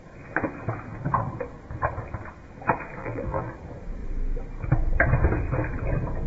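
Siberian husky lapping water from an enamel bowl: faint, irregular wet clicks and splashes of the tongue in the water. A low rumble joins about three and a half seconds in.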